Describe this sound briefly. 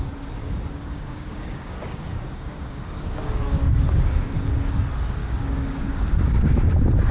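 Crickets trilling steadily in a high, evenly pulsing chirp, over the faint on-and-off drone of a radio-controlled model airplane flying far off.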